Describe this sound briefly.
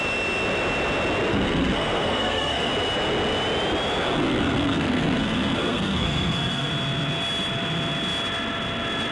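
Electric motor and propeller of a radio-controlled model airplane, heard from a camera on board: a loud, high, steady whine over rushing wind noise, its pitch stepping up and down as the throttle changes.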